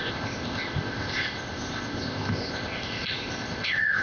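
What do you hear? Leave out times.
Black-bellied starling mimicking the African goshawk's call.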